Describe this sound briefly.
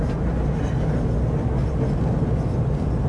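Tram running along its track: a steady, loud low rumble of wheels on rails.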